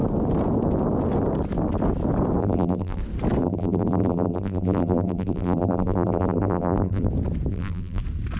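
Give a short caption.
Running footsteps on an asphalt road, a quick, steady patter of footfalls under a heavy rumble of wind buffeting the microphone.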